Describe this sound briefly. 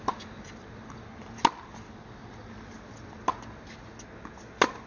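Tennis balls struck by racquets in a groundstroke rally.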